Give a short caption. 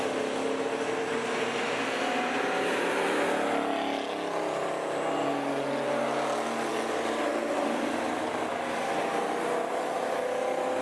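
A steady procession of GT race cars, Porsche 911s among them, driving through a corner on the formation lap. Several engine notes overlap, each rising and falling as the cars accelerate and pass, with no break in the sound.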